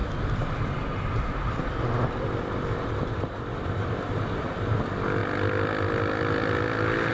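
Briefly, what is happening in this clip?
Yamaha Sniper MX 135's single-cylinder engine, running a power-pipe exhaust and geared 14-39, accelerating hard through the gears.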